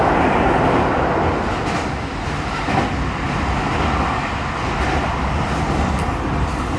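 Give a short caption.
Tokyo Metro 16000 series electric train running along the line, heard from inside a car: a steady rumble of wheels on rail with clicks over rail joints.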